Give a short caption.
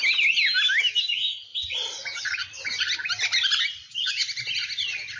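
A chorus of several songbirds singing and calling at once.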